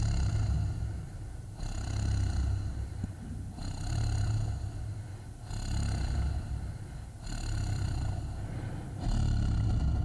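Creepy creature foley: a low, rumbling growl with a high tonal edge, swelling and fading about every two seconds like slow breaths, loudest near the end.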